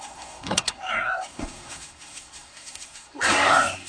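A cat meowing: a short meow about a second in and a louder, longer one near the end, with a brief knock just before the first.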